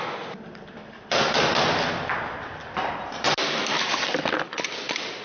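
Scuffing and rustling with scattered sharp knocks and clacks, beginning suddenly about a second in, echoing in a large empty hall.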